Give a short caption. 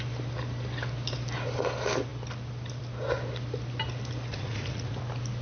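A person eating noodle soup close to the microphone: irregular slurps, bites and wet chewing smacks, over a steady low hum.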